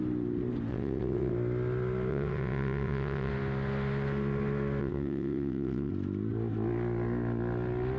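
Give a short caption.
YCF 125cc pitbike's single-cylinder four-stroke engine heard from on board while riding, held at a mostly steady speed, with the pitch dropping and climbing back a few times as the throttle is eased off and opened again.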